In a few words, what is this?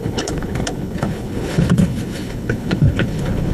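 passing vehicle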